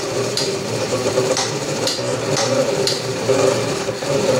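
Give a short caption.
MakerBot Cupcake CNC 3D printer running, its stepper motors whirring steadily.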